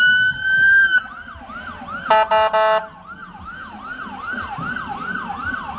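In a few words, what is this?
police siren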